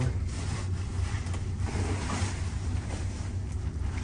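Plastic packing wrap and a cardboard box rustling and crinkling as hands dig through the packing, with a sharper crackle near the end, over a low steady hum.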